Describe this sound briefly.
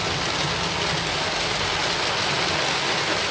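Heavy rain hissing steadily on a car's roof and windshield, heard from inside the cabin, over the low hum of the engine and wet-road tyre noise.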